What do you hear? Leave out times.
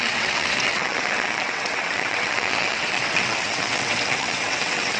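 Heavy rain pouring steadily, with water streaming off the edge of an umbrella held overhead.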